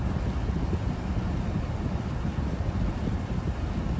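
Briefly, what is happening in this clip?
Steady rumble of a car driving on a slushy road, heard from inside the vehicle.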